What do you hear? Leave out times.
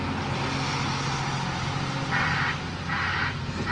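Tracked excavator's diesel engine running steadily while its bucket tears a house apart, with scattered crashes of breaking wood and debris.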